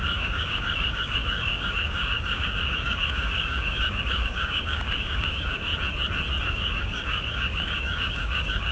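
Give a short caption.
A dense chorus of many frogs calling at once on a rainy spring night, a steady unbroken din that holds the same pitch throughout.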